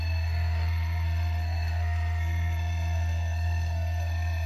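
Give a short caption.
Diesel furnace running just after ignition: a steady low hum from its blower and burner.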